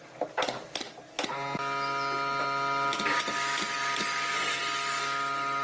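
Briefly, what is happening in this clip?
Pneumatic nail gun firing a series of single shots into pine strips, each a sharp click-thump.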